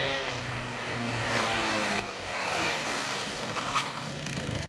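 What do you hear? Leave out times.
A car and a motor scooter driving past.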